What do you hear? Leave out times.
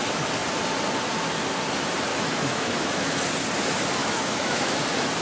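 Steady rush of water flowing down a raft ride's flume and churning through its white-water channel.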